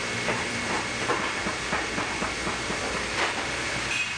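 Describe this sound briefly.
Industrial post-bed sewing machine stitching a leather boot upper.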